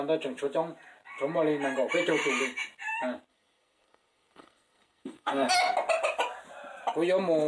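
Rooster crowing once, loudly, about five and a half seconds in, after a short quiet spell.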